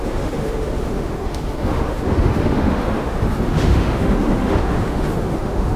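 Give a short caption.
Thunderstorm: a continuous low rumble of rolling thunder over steady heavy rain.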